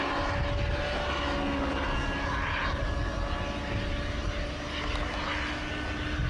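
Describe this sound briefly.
Small model jet turbine engine of a radio-controlled jet whining steadily in flight, its pitch shifting slightly as it passes.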